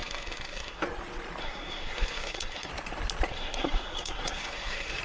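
Mountain bike rolling slowly on a dirt trail: steady tyre noise on the gravel with a handful of sharp clicks and rattles from the bike, over a low rumble.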